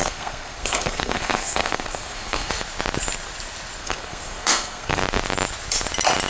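Scattered clicks and light rattles of a key and hands working the ignition switch of a Yamaha automatic scooter, with a few sharper clacks in the second half. No engine running.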